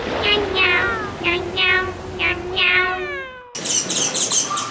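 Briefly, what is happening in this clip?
A cat meowing over and over, about ten meows, mostly falling in pitch, some overlapping and drawn out.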